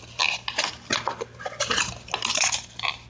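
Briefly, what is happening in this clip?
Paper crackling and crinkling as it is folded and creased by hand: many short, sharp crackles.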